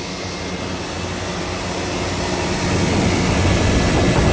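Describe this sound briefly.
Packaged air-conditioning unit running after start-up.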